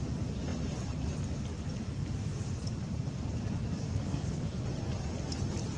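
Steady low rumbling background noise with a fainter hiss above it and no distinct events.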